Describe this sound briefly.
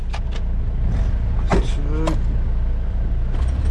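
A 4x4's engine and tyres running steadily over rough dirt, with scattered rattles and knocks.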